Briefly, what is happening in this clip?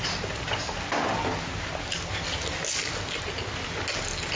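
Close-miked slurping of instant fried noodles: about five short, noisy slurps.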